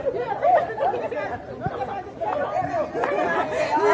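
Several high voices chattering and talking over one another, too jumbled for words to be made out.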